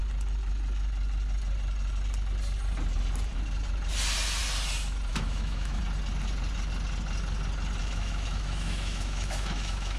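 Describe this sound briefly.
Diesel engine of a heavily loaded log truck running steadily as it works up a muddy slope with its wheels in deep mud.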